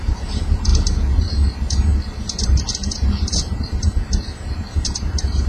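Hockey trading cards being handled and sorted by hand: irregular short clicks and light rustles as the cardboard cards slide and tick against each other.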